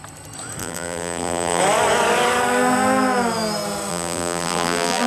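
Small quadcopter (DJI Phantom) spinning up its motors and lifting off. Its propeller whine rises about half a second in, then wavers up and down in pitch as it climbs and holds position.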